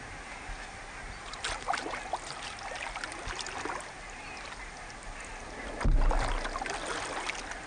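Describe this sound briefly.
A distant flock of geese honking and chattering throughout, with the knocks and splashes of a canoe paddle over it.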